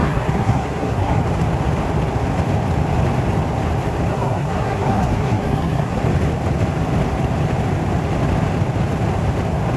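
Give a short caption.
Car driving at highway speed, heard from inside the cabin: a steady, low rumble of road and engine noise.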